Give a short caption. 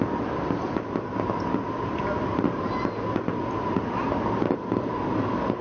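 Distant aerial fireworks display: irregular bangs and pops, sometimes several in quick succession, over a steady rumble, with a steady high tone running underneath.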